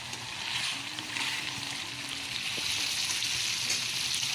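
Bagoong alamang (tiny shrimp paste) sizzling in coconut milk in a pan, stirred with a wooden spatula. The sizzle grows a little louder about halfway through: the coconut milk has nearly cooked off and the oil is separating, the sign the paste is almost done.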